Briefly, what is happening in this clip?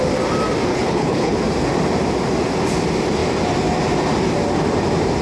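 R68 subway train running slowly along the station platform: a steady, loud rumble of wheels and cars on the rails, with a few faint wheel squeals.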